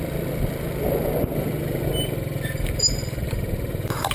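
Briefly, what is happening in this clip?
Motor scooter running at a steady cruising speed, its engine a continuous low drone mixed with wind rumble on the microphone.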